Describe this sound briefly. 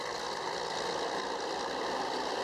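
Murphy diesel engine of a Northwest Model 6 power shovel running steadily under load as the mechanically controlled shovel digs, crowding its dipper into a dirt bank.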